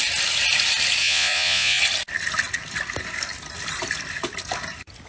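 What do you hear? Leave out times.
Loud, steady rushing hiss of a basket of sliced mushrooms tumbling into a large wok of boiling water.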